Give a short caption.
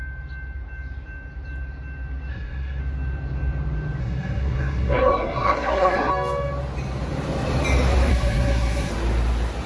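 Two Metra diesel locomotives hauling an express commuter train through a station without stopping. The engines' rumble builds.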